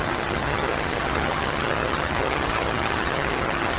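Steady rushing of river current flowing over shallow rocks, an even noise with no distinct splashes.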